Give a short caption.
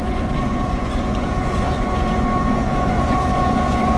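EMD GP7 diesel-electric locomotive running light at low speed, its 567 two-stroke V16 diesel engine running with a steady whine.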